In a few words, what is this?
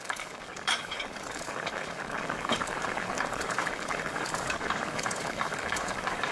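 clatter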